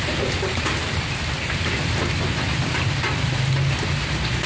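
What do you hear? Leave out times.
Steady rain falling.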